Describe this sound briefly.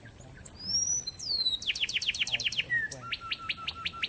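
A wren singing two loud phrases.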